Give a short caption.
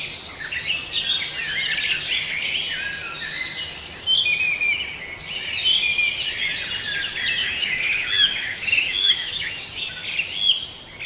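A chorus of many songbirds singing at once, overlapping high chirps and trills that run on without a break.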